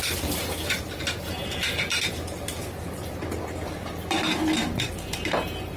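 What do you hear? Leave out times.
Clinks and knocks of metal cookware.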